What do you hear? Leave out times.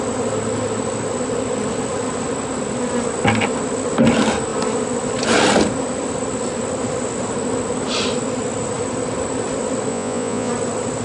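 A honeybee swarm buzzing in the air, a steady hum of many bees in flight.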